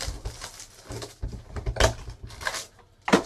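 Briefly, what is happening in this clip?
Trading cards and cardboard card packaging being handled on a tabletop: irregular taps, knocks, slides and rustles as cards and a box are moved and set down.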